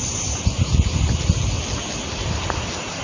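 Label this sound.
cicada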